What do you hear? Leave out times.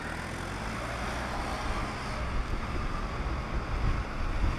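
Street traffic: vehicle engines and tyres going by on the road, with wind buffeting the microphone.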